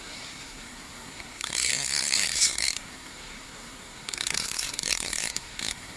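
Fishing reel buzzing in two bursts of a second or so each, a fast ticking whir as line runs through it while a fish bends the rod.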